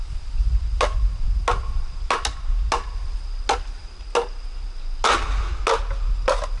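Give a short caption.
Machete chopping green bamboo.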